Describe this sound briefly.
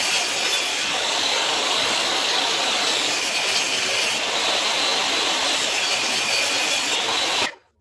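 Table saw running and cutting wood, ripping boards along the fence.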